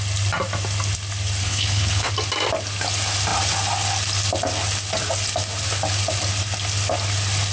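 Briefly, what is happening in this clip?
Chopped onions sizzling as they fry in hot ghee, stirred with a spatula that scrapes and taps against the pan now and then. A steady low hum runs underneath.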